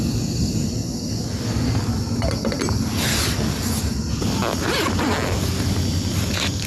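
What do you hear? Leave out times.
Handling of camp cooking gear: scattered clicks, taps and rustles.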